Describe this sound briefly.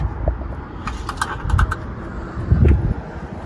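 Scattered light metallic clinks and rattles from handling stripped car-body parts, over low rumbling bumps.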